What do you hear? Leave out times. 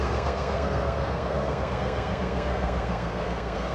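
Freight cars (covered hoppers, a caboose and tank cars) rolling past, their wheels rumbling and clattering on the rails.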